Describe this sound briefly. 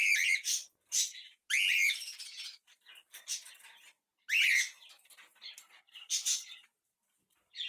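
Cockatiel calls.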